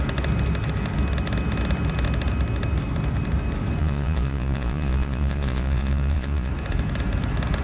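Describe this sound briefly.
Airbus A318 jet engine cabin noise heard through the window seat over the wing: a steady low rumble with a faint even whine above it, the CFM56 engines at low, unchanging taxi power. Occasional small ticks and rattles sound over it.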